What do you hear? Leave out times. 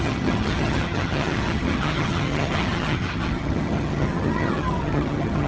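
Narrow-gauge train rolling along the track, heard from an open passenger car: a steady rumble with wheel clatter.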